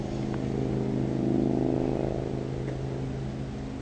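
MotorGuide electric trolling motor running with a steady, even-pitched hum that swells louder around the middle and eases off near the end as the boat is steered around.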